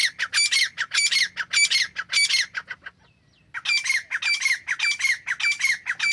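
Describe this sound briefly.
Female grey francolin calling.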